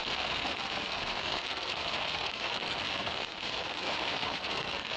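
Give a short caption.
Small waterfall splashing down a rock face onto stones and into a shallow pool.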